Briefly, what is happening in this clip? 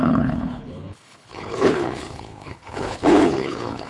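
Different animal calls one after another.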